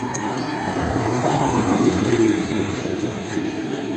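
A small hatchback car driving past on the road, its engine and tyre noise swelling to a peak about one and a half seconds in and then fading away. A few short bird chirps near the start.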